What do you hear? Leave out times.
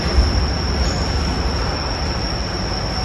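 Crickets trilling steadily, a constant high note, over a low rumble of room noise.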